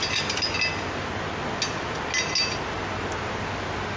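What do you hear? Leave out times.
Light metal clinks and clicks of a hand brake-line flaring tool being handled and set on a brake line.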